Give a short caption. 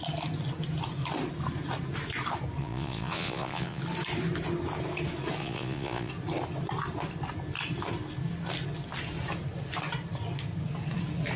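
Someone chewing crisp fried chicken liver: faint, irregular crunching clicks over a low steady hum.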